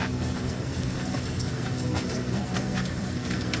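Dry leaves, moss and twigs crackling and rustling in irregular small clicks as they are packed into a stick teepee as fire-starting tinder, over a steady low hum.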